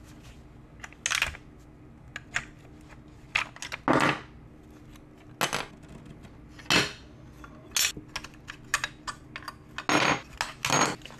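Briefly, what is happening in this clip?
Metal and plastic parts of a diecast model car clicking, tapping and scraping as they are pried and pulled apart by hand with a small tool.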